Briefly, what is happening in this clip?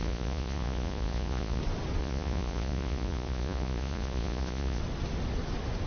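Steady, unbroken rushing noise like heavy rain, with a strong low rumble underneath: the masking sound bed of a subliminal audio track.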